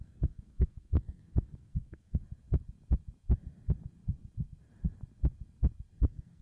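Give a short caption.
Fast human heartbeat picked up by a phone lying on the chest: a quick, even run of low thumps in lub-dub pairs.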